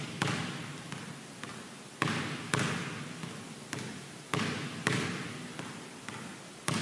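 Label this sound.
basketball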